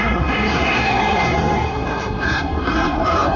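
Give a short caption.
Road traffic of a long convoy of cars, RVs and trucks passing on a highway, a steady rumble of engines and tyres, with vehicle horns honking several times over it.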